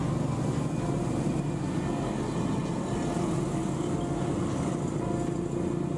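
Boeing 737-500's CFM56 jet engines at takeoff thrust as the airliner lifts off and climbs away: a steady, even engine noise, heaviest in the low range.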